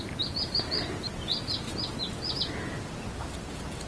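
Baby chicks peeping faintly: a quick run of about ten short, high peeps, then one more near the end.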